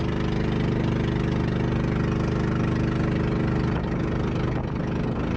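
Outrigger boat's (bangka's) engine running steadily under way, a loud, even drone that cuts off abruptly near the end.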